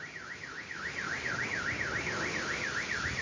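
Car alarm wailing, its tone sweeping up and down about three times a second, over a steady rush of wind and breaking waves.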